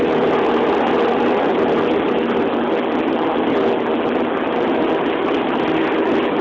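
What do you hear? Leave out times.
Light aircraft's piston engine and propeller running at takeoff power, heard from inside the cabin.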